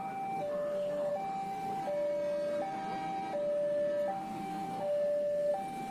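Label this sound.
crossing alarm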